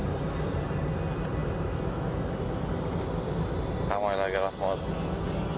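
Steady low rumble of a car being driven, heard from inside the cabin: engine and road noise. A man's voice comes in briefly a little after three and a half seconds in.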